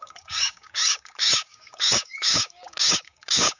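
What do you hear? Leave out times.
Frogs calling in a rice paddy.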